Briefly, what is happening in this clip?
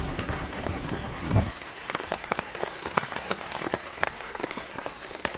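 Steady rain falling on a woodland puddle, with many separate drops ticking throughout.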